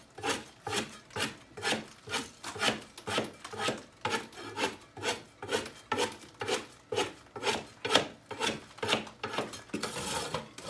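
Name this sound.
putty knife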